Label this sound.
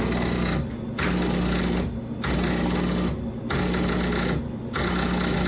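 espresso machine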